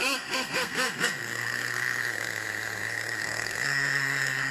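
Small nitro glow engine of an RC monster truck revved in four or five quick throttle blips, the pitch rising and falling each time, then running steadily as the truck drives, with two more quick revs near the end.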